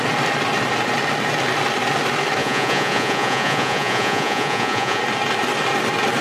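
Drum ensemble of large cylindrical drums beaten with sticks in a loud, dense, unbroken barrage accompanying Veeragase dance, with a faint held tone above it.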